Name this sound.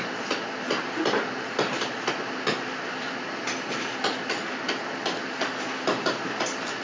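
pen writing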